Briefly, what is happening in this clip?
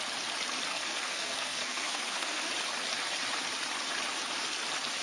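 Steady rushing water, like a stream or a waterfall.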